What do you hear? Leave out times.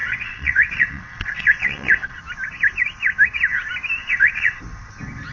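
Asian paradise flycatcher calling.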